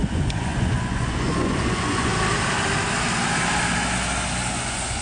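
Double-decker bus driving past on a concrete guided-busway track: a steady low engine hum with tyre noise that swells about one and a half to three and a half seconds in, then eases as the bus moves away.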